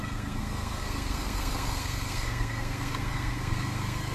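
Can-Am ATV engine running steadily as the quad rides along.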